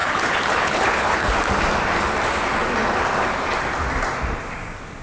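Audience applauding, many hands clapping at once, dying away over the last second or so.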